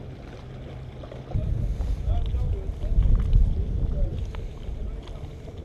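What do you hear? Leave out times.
Wind buffeting the microphone in irregular gusts, over a faint steady hum.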